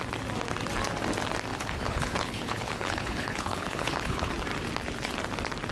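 Steady rain, with many small drops ticking sharply close by.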